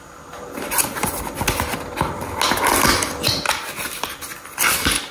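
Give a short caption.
Irregular rustling, crinkling and tearing of packaging being handled, with sharp clicks in between.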